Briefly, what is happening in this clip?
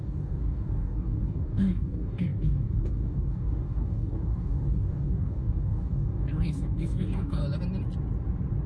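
Road and engine noise heard inside a moving car's cabin: a steady low rumble, with a few scattered clicks and knocks.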